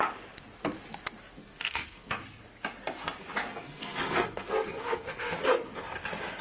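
Hand-held can opener cutting around the lid of a metal tin can: a series of short, irregular metal crunches and scrapes, coming closer together and more rasping in the second half.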